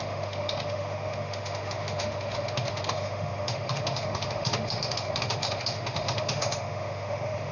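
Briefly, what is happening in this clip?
Typing on a computer keyboard.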